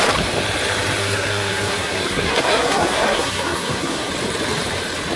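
Motorbike running along at riding speed, its engine a low steady hum under wind rushing over the microphone.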